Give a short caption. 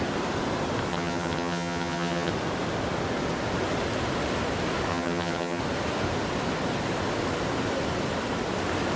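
Fast, turbulent river rushing steadily, an even wash of flowing water with no breaks.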